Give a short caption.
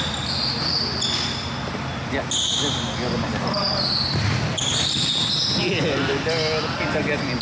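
Indistinct voices echoing in a large gym, with a basketball bouncing now and then on the hardwood court and occasional short high squeaks like sneakers on the floor, over a steady low hum.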